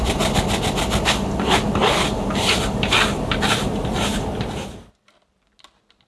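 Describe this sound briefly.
Cocoa powder being sifted through a fine metal mesh sieve.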